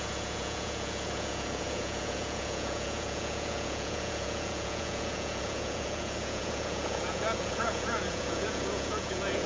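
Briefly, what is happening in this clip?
Steady mechanical drone of a diesel truck idling while a homemade transfer pump, built from a small-block Chevrolet oil pump, pumps used engine oil mixed with fuel from a bucket through a filter into the truck.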